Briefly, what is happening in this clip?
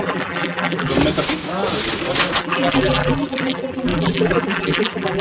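Indistinct voices murmuring in a small room, with papers being handled and rustled on a table.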